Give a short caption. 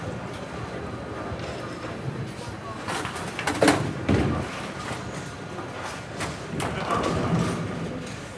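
Bowling alley din: background chatter with several loud thuds and crashes of balls and pins on the lanes.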